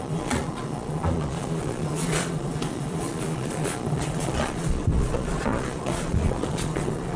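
Cedar shingles being handled and set on a plywood roof: scattered light wooden knocks and taps over a steady low hum. Near the end comes a sudden loud burst from a handheld power tool.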